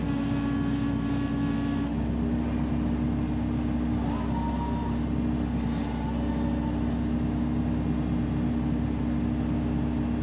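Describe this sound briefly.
JCB JS145W wheeled material handler running, its diesel engine and hydraulic pump giving a steady hum and whine while the boom and elevating cab are worked.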